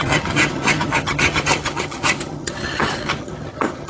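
A metal scratcher coin scraping the coating off a scratch-off lottery ticket in rapid, faint short strokes, with two sharper clicks near the end.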